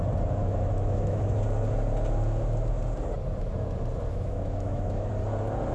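Toyota GR Yaris H2's hydrogen-burning turbocharged three-cylinder engine running under way, a steady drone mixed with road noise, heard from inside the cabin. Its loudness eases slightly about three seconds in.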